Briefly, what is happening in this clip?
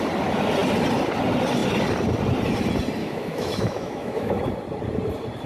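Container freight train hauled by an electric locomotive passing close by: a steady rumble of the wagons with clickety-clack of the wheels over the rail joints.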